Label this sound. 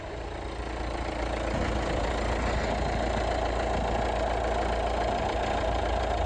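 car engine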